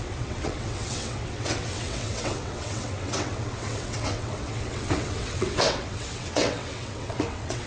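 Floor squeegee scraping and swishing over wet outdoor tiles, with scattered short scrapes and two sharp knocks a little past halfway, over a steady low hum.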